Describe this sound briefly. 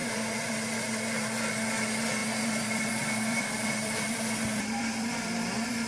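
Countertop blender motor running at a steady high speed while blending mango juice.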